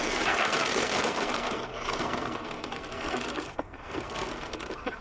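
Battery-powered 1:9 scale radio-controlled Mini Cooper toy car driving on tarmac: its small electric motor and gears whirring, loudest about half a second in and easing off toward the end.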